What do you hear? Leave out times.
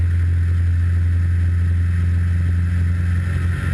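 Engine of a 2-litre saloon stockcar at racing speed, heard from inside its caged cabin.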